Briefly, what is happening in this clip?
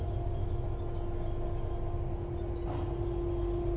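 Liebherr LHM 550 mobile harbour crane machinery heard from the operator's cab while it hoists and slews a container: a steady low drone under a whining tone.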